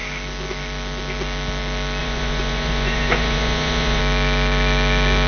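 Electrical mains hum: a steady low buzz with a stack of overtones, slowly growing louder.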